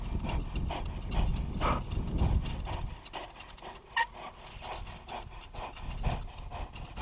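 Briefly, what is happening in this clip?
Bicycle rattling and clicking steadily as it is ridden along a paved lane.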